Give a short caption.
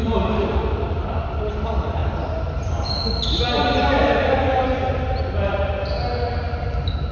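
Basketballs bouncing on a hardwood gym floor, with short high squeaks from sneakers at several points, in a reverberant hall over a steady low hum.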